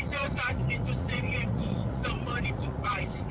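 A voice on a phone call coming through a smartphone's loudspeaker, thin and tinny, speaking in short phrases. Under it runs a steady low hum of the car.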